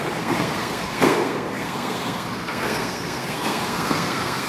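Radio-controlled 2WD short course trucks racing on a dirt track: a steady hiss of their motors and tyres on the dirt, with one sharp knock about a second in.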